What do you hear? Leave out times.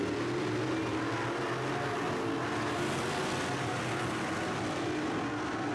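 Engines of several dirt-track modified race cars running at speed, their pitch rising and falling as they go through the turns.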